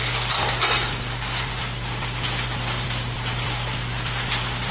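Steady hiss with a low electrical hum underneath, the background noise of the recording itself, a little brighter in the first second.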